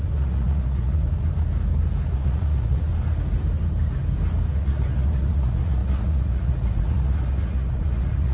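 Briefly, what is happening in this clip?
Steady low rumble of a moving Caltrain Gallery bilevel passenger car heard from inside the coach, the wheels running on the rails.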